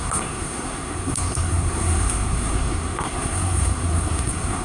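Soldering iron working on a transistor's legs on an amplifier circuit board: a few sharp clicks a second or two apart, over a low hum.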